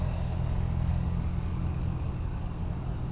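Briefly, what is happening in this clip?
Street traffic.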